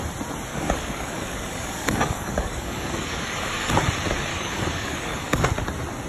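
Aerial fireworks shells bursting every second or two, sharp bangs that trail off in a short rumble, over a steady rushing background noise.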